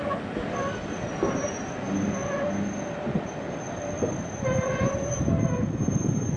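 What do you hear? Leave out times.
Railway coach running on the rails into a station and slowing, heard from inside the compartment through an open window. Its wheels make a steady rumble and clatter.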